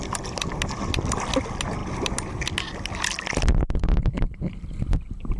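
Seawater splashing and lapping against a handheld camera held at the surface, with many small crackling splashes on the microphone. A little over halfway through the camera goes under, and the sound turns to a muffled, low underwater rumble with a few thumps.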